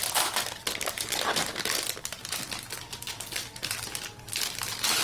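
Packaging crinkling and rustling in repeated bursts as a journal is unwrapped and handled.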